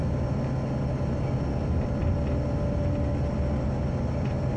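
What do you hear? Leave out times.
Steady low engine rumble of a vehicle.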